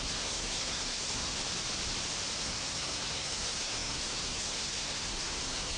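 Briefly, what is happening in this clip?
Wind blowing through the trees.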